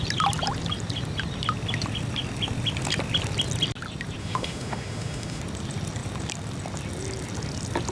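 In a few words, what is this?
water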